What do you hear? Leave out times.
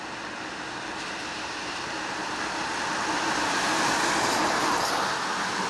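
Motor vehicle engine and road noise.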